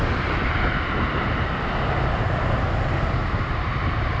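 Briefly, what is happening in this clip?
Wind buffeting a GoPro action camera's microphone on a moving scooter, with the scooter's engine and road traffic under it. The noise swells a few times as other vehicles go by.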